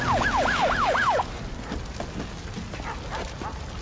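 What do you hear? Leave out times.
Police car siren: a long falling tone.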